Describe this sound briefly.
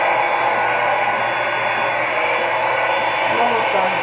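Revlon One-Step hair dryer and volumizer, a hot-air round brush, running steadily as it is worked through hair.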